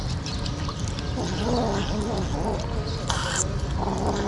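Stray cats and kittens eating wet cat food from a tray, with small wet chewing clicks. One of them gives several short, wavering, low-pitched calls while it eats. A brief hiss-like noise comes a little over three seconds in.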